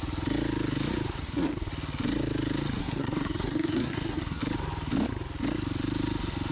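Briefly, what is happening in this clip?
Husqvarna FE 501 enduro motorcycle's single-cylinder four-stroke engine running while riding trail, its pitch rising and falling as the throttle opens and closes.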